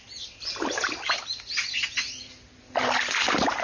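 Small birds chirping in short falling notes. About three seconds in comes a louder burst of crackling rustles, leaves and branches being handled.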